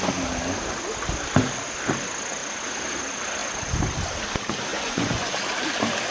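Footsteps on a wooden boardwalk over the steady trickle of a small rocky forest stream, with a brief loud rush of noise near the end.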